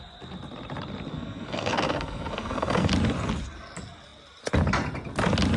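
Stunt scooter wheels rolling on a wooden mega ramp, a rumble that swells twice. A sharp knock comes about three-quarters of the way in, then a heavy clatter near the end as the scooter hits the ramp.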